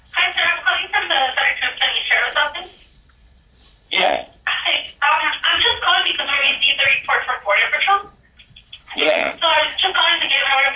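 Recorded emergency phone call playing back: voices over a telephone line with a thin, narrow phone sound, in three stretches of talk with short pauses between.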